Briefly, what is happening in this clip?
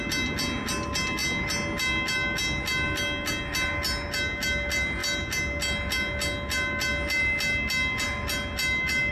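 A road vehicle passes over the crossing, its sound swelling and falling away.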